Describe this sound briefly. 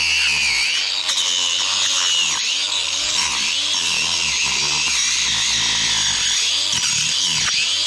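Ryobi 18-volt brushed cordless angle grinder with a wood shaping wheel, grinding down a jujube tree stump.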